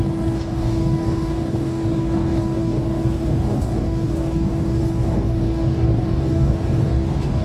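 Inside a KRL Commuter Line electric train as it pulls out of a station: steady running noise with a constant strong hum that stops near the end.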